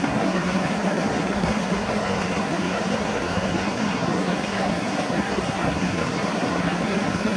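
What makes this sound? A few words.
machine noise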